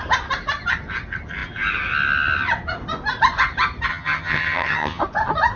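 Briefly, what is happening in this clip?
Chickens squawking and clucking.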